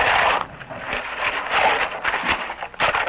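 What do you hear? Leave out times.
A shovel scraping and turning a wet mix of cement, sand and gravel, in irregular rasping strokes.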